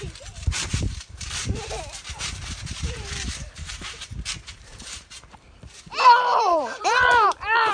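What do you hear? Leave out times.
Children's voices and laughter mixed with repeated thumps and handling rustle as a phone is carried while bouncing on a trampoline.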